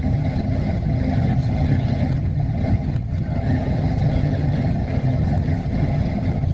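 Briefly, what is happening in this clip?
Steady low rumble inside the cabin of a Boeing 737-800 during taxi, from its CFM56 engines at idle.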